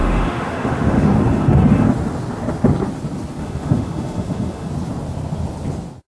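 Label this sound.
hockey rink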